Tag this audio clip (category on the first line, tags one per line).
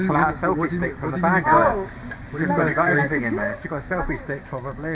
Soundscapes > Nature
data-to-sound
natural-soundscape
phenological-recording